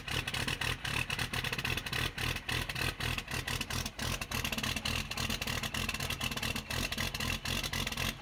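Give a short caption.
Cold start of a 12-valve Cummins 5.9 inline-six diesel through a 5-inch straight-pipe exhaust.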